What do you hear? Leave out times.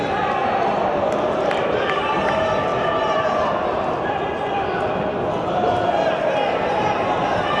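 Arena crowd shouting and calling out during a kickboxing bout, many voices overlapping without a break, with occasional thuds from the fighters in the ring.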